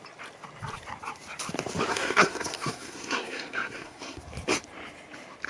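Husky making short, irregular whiny sounds and panting, with a few louder calls around the middle.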